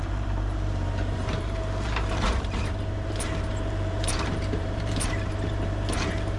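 Excavator engine running steadily with a constant whine, while sharp knocks about once a second come from the digging.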